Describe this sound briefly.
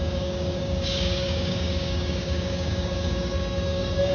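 Automatic tunnel car wash machinery heard from inside the car.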